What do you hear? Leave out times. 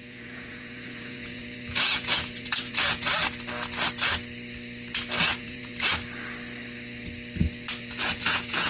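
Screws being turned down with a drill-driver through the extender block of a thermoelectric cooler's Peltier module into the aluminium heat sink.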